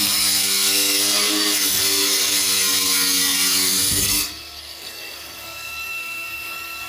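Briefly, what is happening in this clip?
Cordless cut-off tool with an abrasive disc cutting galvanized sheet-metal line set cover, a high whine with hiss whose pitch wavers as the disc bites.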